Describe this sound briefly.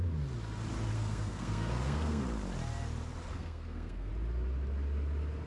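Honda 90 hp four-stroke outboard running as the boat motors across the water.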